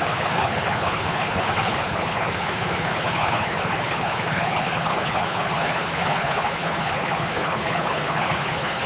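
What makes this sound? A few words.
car engine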